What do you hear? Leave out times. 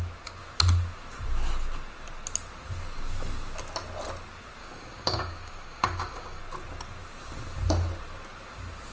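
2020-21 Panini Prizm Premier League trading cards being handled and flicked through by hand: stiff chromium cards and clear plastic card holders giving sharp scattered clicks, with short quick runs of clicks and a few dull low thumps on the table.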